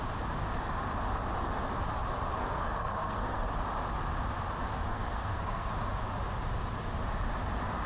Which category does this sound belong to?
Soundscapes > Nature